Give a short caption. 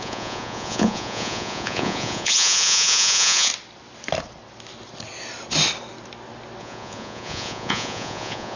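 Scattered clicks and knocks of a steel piano hinge and hardware being handled on plywood over a steady low hum.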